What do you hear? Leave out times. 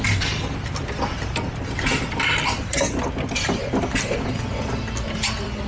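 Antique stationary gas engines running, with irregular sharp metallic clicks from their valve gear over a steady low rumble.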